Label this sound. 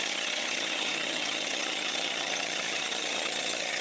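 tractor engine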